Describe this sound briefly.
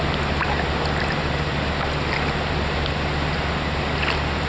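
Boat engine idling with a steady low hum.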